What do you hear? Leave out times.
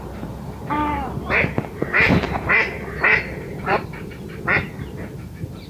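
Ducks quacking.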